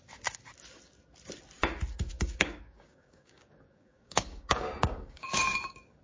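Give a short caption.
Knife cutting and chopping food on a cutting board: clusters of sharp blade strikes against the board, with quieter pauses between them. The food being cut includes raw marbled beef and a block of tofu.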